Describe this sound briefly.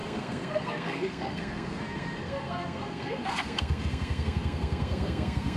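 A motorcycle engine running close by with a steady low hum.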